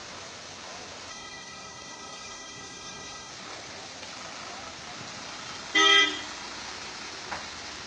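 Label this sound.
air horn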